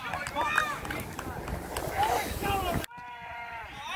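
Players' shouts and calls across a football pitch, mixed with outdoor background noise. The sound cuts off abruptly about three seconds in and gives way to a quieter stretch with a clearer voice.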